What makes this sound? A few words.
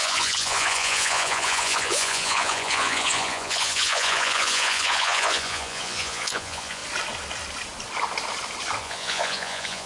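water splashing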